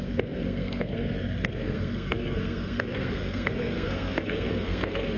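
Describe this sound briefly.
An engine running steadily with a low hum.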